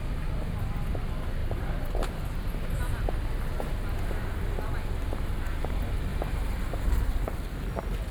Ln., Sec., Dunhua S. Rd., Da’an Dist., Taipei City - SoundWalk
Daan District, Taipei City, Taiwan, November 2012